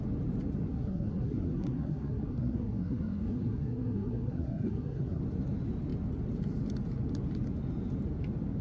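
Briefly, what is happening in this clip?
Steady cabin noise of a Boeing 787-10 airliner in cruise: a low rumble of engines and airflow heard inside the cabin, with a few faint clicks.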